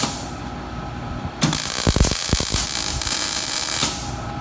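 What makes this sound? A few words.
MIG welder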